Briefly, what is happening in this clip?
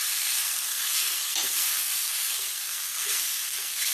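Chicken noodles with green peppers and onion stir-frying in a stainless steel pan: a steady sizzle as they are tossed, with a few sharp clicks from the metal utensil.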